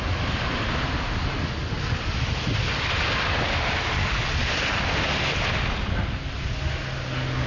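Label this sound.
ocean waves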